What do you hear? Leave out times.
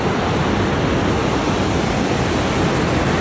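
Steady wash of ocean surf breaking along the beach below, mixed with some wind.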